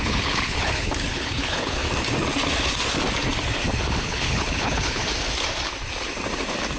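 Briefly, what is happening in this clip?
Steady wind rush on the microphone of a mountain bike riding down a dry-leaf-covered dirt trail, with the tyres rolling over the leaves.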